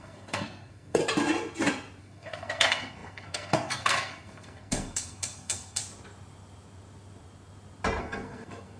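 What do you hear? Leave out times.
Kitchen handling sounds: cookware knocking and clattering as an enameled cast-iron frying pan and its lid are taken out and set on a gas stove.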